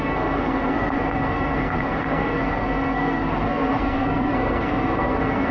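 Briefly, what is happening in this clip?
Motorized range target carrier running steadily along its rail track, bringing the target back to the firing line: a steady mechanical hum with a thin high whine and a few faint clicks.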